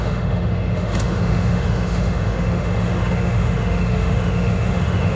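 A steady low engine rumble, with a faint thin high whine joining about two and a half seconds in.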